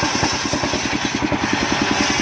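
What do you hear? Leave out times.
Engine-driven circular saw rig running steadily, its large blade ripping long sengon boards lengthwise, with the engine's fast even pulsing unbroken throughout.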